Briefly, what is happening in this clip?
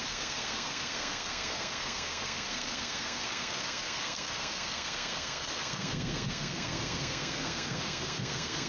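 Steady rain falling on a wet street, with two rolls of thunder.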